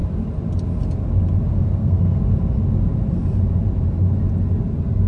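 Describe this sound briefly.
Car driving on a city road, heard from inside the cabin: a steady low rumble of engine and road noise, with a few faint small clicks.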